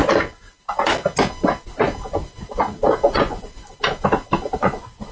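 Irregular clicks, knocks and scrapes of hands moving plastic radio parts and cables around inside an ammo-box radio go box, as the external speaker is pulled out.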